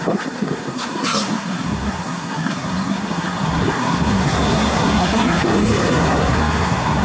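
Heavy cattle trucks passing on a highway, engine and tyre noise, with a brief horn toot about a second in. A truck's engine rumble grows louder from about three and a half seconds in as it approaches.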